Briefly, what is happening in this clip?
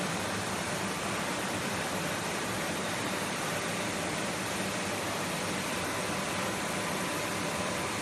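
CNC milling machine running through its program.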